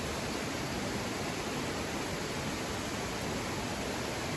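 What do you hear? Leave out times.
River rapids: fast water rushing over rocks in a steady, unbroken roar of white noise.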